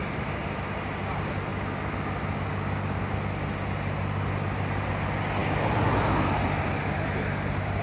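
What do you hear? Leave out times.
Road traffic.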